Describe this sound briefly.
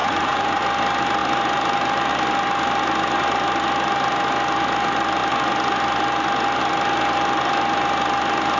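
A Standard 8 cine projector running, a steady mechanical noise with one constant high tone running through it.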